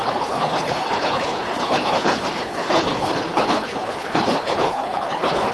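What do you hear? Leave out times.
JR 185-series electric train pulling out and moving away, its wheels clacking over rail joints and points.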